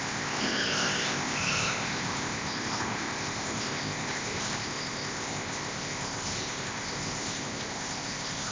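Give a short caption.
Steady outdoor background noise.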